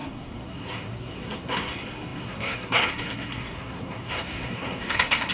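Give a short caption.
Sharp metallic clinks and knocks from a stepladder being climbed and the hanging steel rod being handled.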